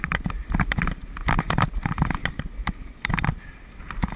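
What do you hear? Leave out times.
Dog sled pulled by two huskies running over snow: a steady low rumble from the runners, with frequent irregular knocks and rattles as the sled jolts over bumps.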